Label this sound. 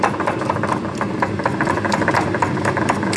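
spoon and bowl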